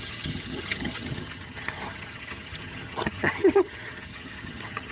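Butter and trout sizzling in a foil tray on a grill, a steady hiss that fades about two seconds in. About three and a half seconds in, a short mouth noise from someone tasting the fish.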